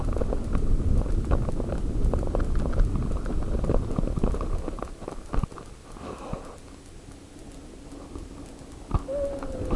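Mountain bike rolling slowly over a dirt and gravel trail, with tyre crunch and irregular clicks and rattles from the bike. It gets much quieter after about six seconds as the bike comes to a stop off the trail.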